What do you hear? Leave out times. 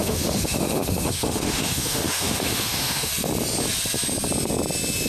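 Radio-controlled model helicopter in flight: a high whine from its motor and rotor head that drifts up and down in pitch as it manoeuvres, over a rough low rumble.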